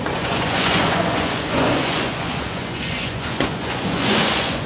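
Water sloshing and splashing in a large steel cooking kettle as radish chunks are tipped in from a colander and kelp is pushed down into it, in two swells about a second in and a little past four seconds, over the hiss of the steaming pot.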